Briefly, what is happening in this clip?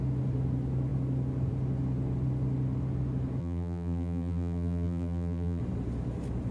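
Car engine and road noise heard from inside the cabin while driving.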